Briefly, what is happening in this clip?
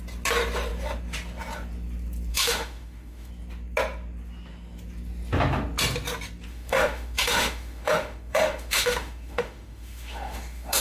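Metal spoon clanking and scraping against the sides of an aluminium pressure cooker as chunks of beef are stirred.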